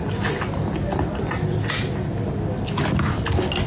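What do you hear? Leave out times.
Close-up eating sounds of spicy shrimp in the shell: irregular cracks, crunches and clicks of shell being bitten and picked apart, with pieces knocking on the plate.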